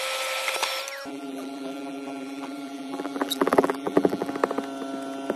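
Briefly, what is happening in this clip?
Shop vacuum running steadily with a high whine and rushing hiss, sucking dirt and debris through its hose off the truck's floor.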